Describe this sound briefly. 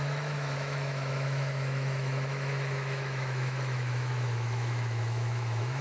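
Pro Stock pulling tractor's single-turbo diesel engine running at full throttle as it drags the weight sled, its pitch sagging slowly under the load.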